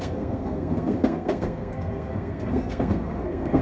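Inside a JR East 719 series electric multiple unit on the move: a steady low rumble of the car, with irregular clicks of the wheels over rail joints and a faint steady hum.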